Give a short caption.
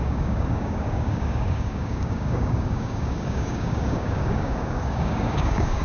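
BMW F800ST motorcycle under way: steady heavy wind rush buffeting the seat-mounted recorder.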